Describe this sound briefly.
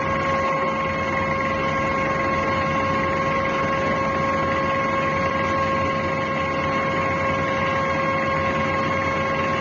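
JK650 down-the-hole drill rig, with its built-in Atlas Copco air compressor, running steadily while drilling rock: loud unbroken machine noise with a constant high whine over it.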